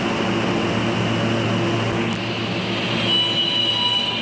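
An R160B subway train with Siemens propulsion hums steadily as it stands at the platform. About three seconds in, high whining tones come in as it starts to pull out.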